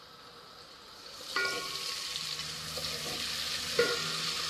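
Butter and oil sizzling in the hot nonstick inner pot of an electric rice cooker, starting suddenly about one and a half seconds in and then going on as a steady hiss. A couple of light knocks come near the middle and end.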